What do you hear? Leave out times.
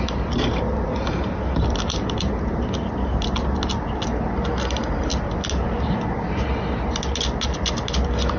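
Small metallic clicks and taps as nuts are put on the studs and parts are handled inside a Bosch distributor housing while a Pertronix Ignitor is fitted.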